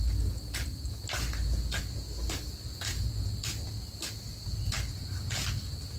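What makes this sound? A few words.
hoe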